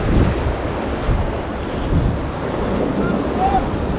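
Wind buffeting the microphone, a fluttering low rumble, over sea waves washing against shoreline rocks.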